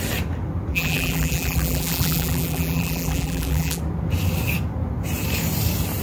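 Aerosol can of foaming shaving cream hissing as it sprays foam, stopping briefly three times between squirts.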